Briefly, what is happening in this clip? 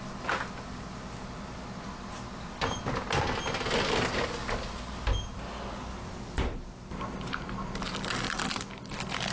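Black steel Detroit-style pizza pans knocking and clattering against each other and a steel counter as they are handled, over a steady low hum.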